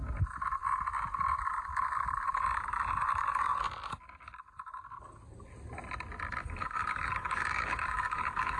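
The tyres of a die-cast model Hyundai Creta rolling along rough concrete as it is pushed by hand, a steady gritty rolling noise. It stops for a moment about three and a half seconds in, then starts again and runs on.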